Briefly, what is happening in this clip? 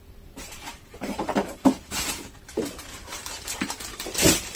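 Small parts and tools being handled during car horn assembly: scattered clicks, taps and rustles.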